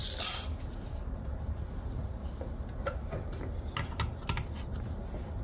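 Hands handling an espresso grinder's parts: a brief rushing rattle at the start, then a few scattered sharp plastic and metal clicks.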